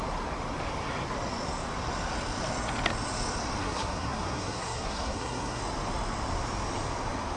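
Steady outdoor background noise: a low rumble with a hiss above it, with a couple of faint clicks about three and four seconds in.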